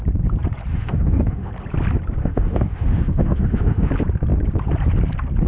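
Wind buffeting the deck-mounted camera's microphone, a heavy low rumble, with a kayak paddle's blades dipping and splashing in the lake water on each stroke.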